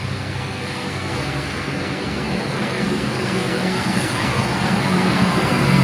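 Road traffic: a motor vehicle's engine hum with a steady low drone that grows gradually louder as it approaches.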